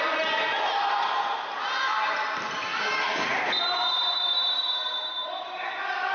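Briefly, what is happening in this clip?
Basketball game in a gym: a ball bouncing on the hardwood floor amid players' voices echoing in the hall.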